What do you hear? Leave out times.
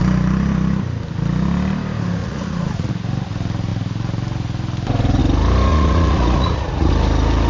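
Motorcycle engine running under way on a rough dirt trail, its pitch rising and falling with the throttle.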